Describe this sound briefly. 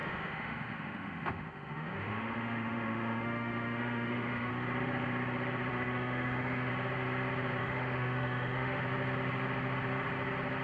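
Boat's outboard motor running at speed, heard from on board with the rush of the wake and wind.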